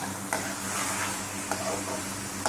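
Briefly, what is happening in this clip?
Onion, capsicum and tomato masala sizzling in oil in a kadhai while a metal spatula stirs it, with three sharp clicks of the spatula against the pan. The oil is separating at the sides, the sign that the masala is cooked.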